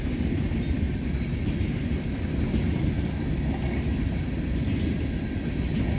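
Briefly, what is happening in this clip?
Cars of a long empty ore train rolling past on the track: a steady rumble with faint repeated wheel clicks.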